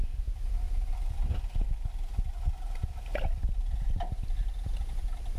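Muffled underwater sound from a submerged action camera: a heavy low rumble of water against the housing with irregular knocks, and a faint steady hum from about half a second in.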